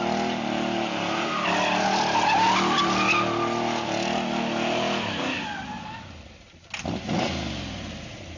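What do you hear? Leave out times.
V8 engine of a Shelby GT500 'Eleanor'-style Mustang revving hard while its rear tyres squeal through burnout donuts.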